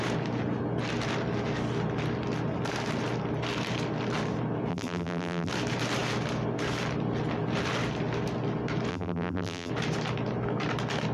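Plastic wrapping and bubble wrap crinkling and crackling as it is pulled and torn off a parcel, in many quick bursts, over a steady low hum.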